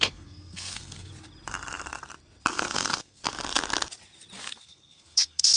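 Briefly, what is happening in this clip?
Cardboard props handled on a cardboard plate.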